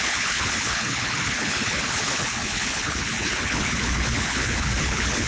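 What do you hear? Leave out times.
Military jeep driving through a shallow river.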